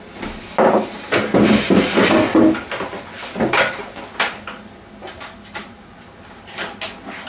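A wooden kitchen chair pulled out and sat on: a quick run of loud knocks and scraping on the floor about a second in, then scattered lighter clicks and taps, with a glass handled at the table.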